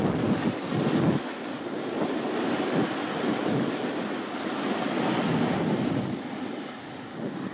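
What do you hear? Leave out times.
Snowboard sliding and scraping over groomed snow, a continuous rushing hiss that swells and eases, mixed with wind buffeting the microphone.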